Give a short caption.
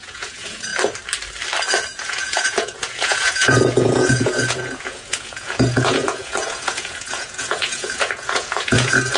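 Plastic piping bag crinkling as it is squeezed and shaken, pouring sequins and metallic confetti into a glass dish, where they patter and clink. It begins with a few scissor snips and runs as a continuous crackle with occasional heavier knocks.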